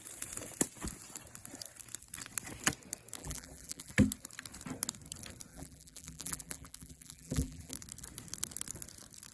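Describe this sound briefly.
Wood campfire crackling, with irregular sharp pops and snaps and a few louder knocks.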